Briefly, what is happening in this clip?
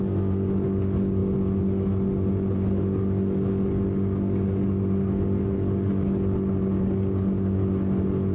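Small boat's outboard motor running at a steady speed, an even engine drone.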